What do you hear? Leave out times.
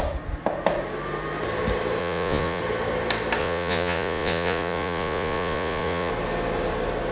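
Button clicks on small desktop evaporative air coolers.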